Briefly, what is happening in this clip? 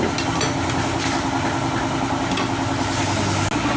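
A steady mechanical hum, like an engine or motor running, continues throughout.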